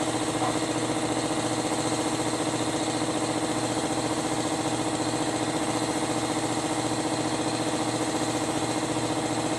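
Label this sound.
engine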